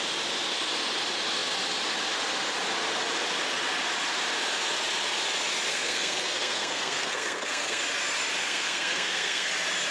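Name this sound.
jet aircraft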